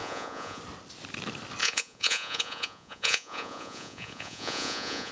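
Metal clinks and knocks from a motorcycle's tubular crash bar being handled and fitted against the bike, with several sharp clicks between about one and a half and three seconds in.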